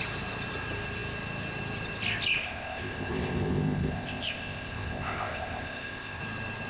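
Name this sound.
chicken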